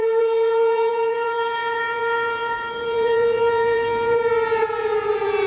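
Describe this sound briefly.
American Signal T-135 mechanical rotating siren sounding a short alert blast.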